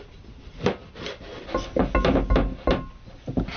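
Hands rubbing butter around the insides of glass loaf pans on a wooden table: an irregular scuffing with short knocks as the dishes shift, and a low rumble about one and a half seconds in.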